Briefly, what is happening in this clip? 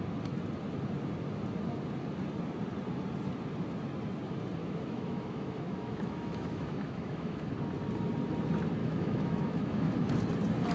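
Cabin noise inside an Airbus A319 airliner on final approach: a steady rumble of engines and airflow.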